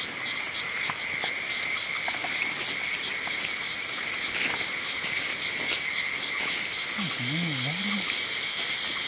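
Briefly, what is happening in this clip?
Night chorus of frogs and insects: steady, finely pulsing high-pitched calls throughout.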